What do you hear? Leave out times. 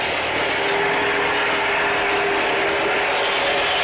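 Small petrol engine of a vibratory plate compactor running steadily, the plate vibrating as it compacts loose gravel.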